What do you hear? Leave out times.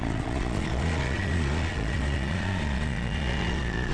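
CFMOTO 600 off-road machine's engine running under way.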